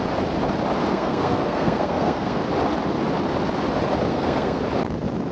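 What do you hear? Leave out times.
Wind buffeting the microphone over breaking sea surf: a loud, steady rushing noise.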